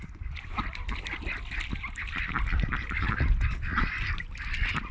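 A flock of domestic ducks quacking, many short overlapping calls.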